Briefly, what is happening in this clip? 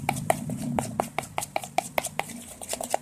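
Metal spoon stirring a thick glue-and-foam slime mixture in a plastic bowl.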